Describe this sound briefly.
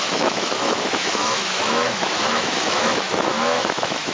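Outboard motor of a river canoe running at speed, with spray off the hull and the rush of rapids around it, and wind on the microphone.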